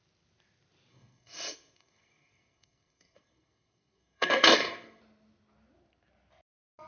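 An aluminium dome lid is set down on a dosa pan with a sudden metal clatter about four and a half seconds in, ringing briefly. A shorter, softer noise comes about one and a half seconds in.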